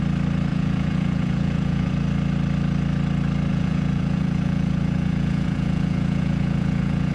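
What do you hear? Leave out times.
Small engine of a portable drum-mounted asphalt sealer sprayer running steadily at one speed, driving the pump that sprays sealant through the hose.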